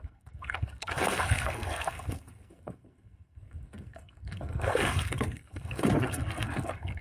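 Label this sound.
water splashing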